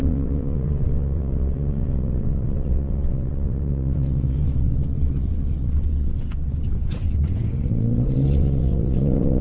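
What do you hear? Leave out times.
Ford Mustang GT's 5.0 V8 engine running while driving, with steady road noise underneath.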